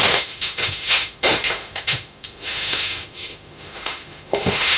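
Clear plastic wrapping and a rolled diamond-painting canvas being handled: intermittent crinkling and rustling as the wrap comes off and the canvas is unrolled, with a brief lull past the middle.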